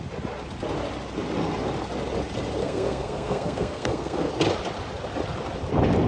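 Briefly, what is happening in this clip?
Snow plow truck driving and pushing snow, its engine running and the blade scraping through the snow.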